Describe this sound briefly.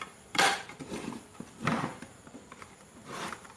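Irregular sharp clicks and knocks of hard plastic as a dry electric iron is handled and its plastic handle cover is fitted back on.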